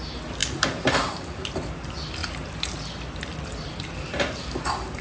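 A spoon stirring a thick, creamy cheese sauce in a pan, with wet squishing and scattered clicks of the spoon against the pan. A steady low hum runs underneath.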